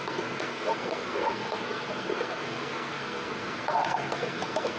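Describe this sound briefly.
Scattered light clicks, clinks and rustles of bottles and a plastic pouch being handled and a drink poured into a stainless steel tumbler on a stone counter, over a steady low hum.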